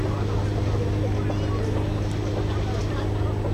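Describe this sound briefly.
A boat's engine running with a steady low drone and a few overtones, joined by faint voices of people.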